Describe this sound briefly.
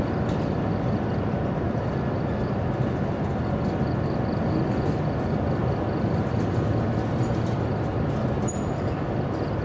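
Steady rumbling rail-yard noise around standing 45-ton electric locomotives.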